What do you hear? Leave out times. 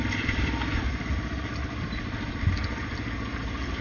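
Small single-cylinder four-stroke dual-sport motorcycle engine running steadily on a dirt road, heard from the camera's own bike.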